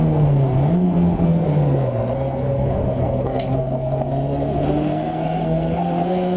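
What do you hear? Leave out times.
Renault Mégane race car's engine heard from inside the stripped cabin under racing load, its note climbing slowly as the revs build.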